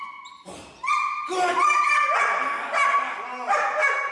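A 5-month-old German Shepherd puppy barking over and over at a protection-training decoy, in short, high-pitched barks about half a second apart.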